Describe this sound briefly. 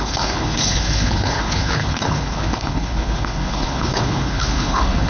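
Tennis rally on a clay court.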